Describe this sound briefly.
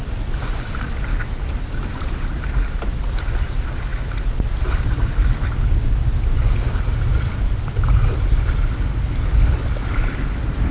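Canoe being paddled across a lake.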